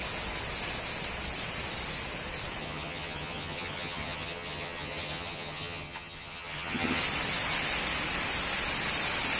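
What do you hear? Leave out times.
Steady high-pitched chorus of insects over a soft background hiss, with a few faint knocks.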